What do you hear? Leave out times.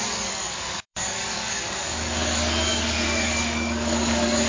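Quadcopter drone's propellers running with a steady whine and hum.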